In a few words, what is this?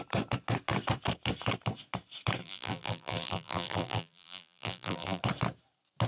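phone cover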